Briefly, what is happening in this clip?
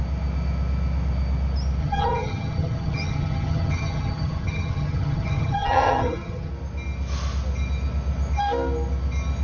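Diesel locomotive of a Florida East Coast train approaching.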